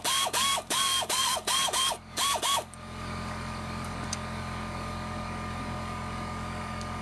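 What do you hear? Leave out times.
Hand ratchet clicking as a spark plug thread-repair tap is turned into the blown-out plug hole of an aluminium cylinder head: a few single clicks.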